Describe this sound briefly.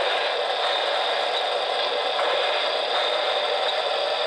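O-gauge model train running on three-rail track: a steady rolling rattle of metal wheels with a motor whir and a thin high whine.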